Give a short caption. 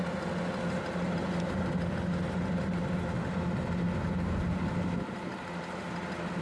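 Kubota DC-105X combine harvester running as it cuts rice.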